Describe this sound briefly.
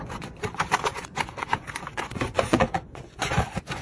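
Plastic snack wrappers crinkling and rustling as packets are handled and set into plastic organizer bins, with small taps and clicks.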